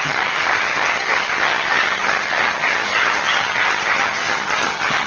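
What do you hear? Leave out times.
Audience applause.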